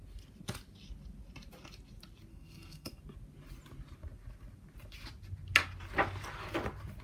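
Paper page of a hardcover picture book being turned: faint small clicks of fingers on the pages, then a louder rustle and flick of the page about five and a half seconds in.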